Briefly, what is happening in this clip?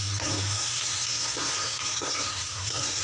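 A steel spoon stirring and scraping egg and cauliflower masala in a metal kadai, with a light sizzle of frying underneath.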